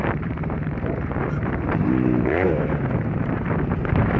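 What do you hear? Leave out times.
Dirt bike engine being ridden hard, revving up and dropping back again and again as the rider goes through the gears and over the track.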